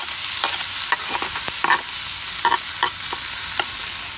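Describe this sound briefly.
Diced onion hitting a hot iron skillet and sizzling loudly, stirred with a wooden spatula that clicks and scrapes against the pan.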